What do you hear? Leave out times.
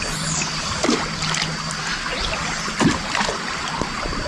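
Steady rush of river water running past, with a few short knocks and clicks scattered through it.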